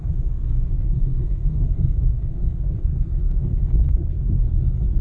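Cabin sound of a Jeep ZJ crawling over a rocky gravel shelf road: a steady low rumble of engine and tyres on loose rock, with one sharp click near the end.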